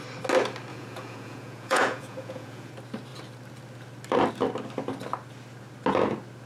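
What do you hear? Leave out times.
Small plastic paint squeeze bottles and jars set down one by one on a desk.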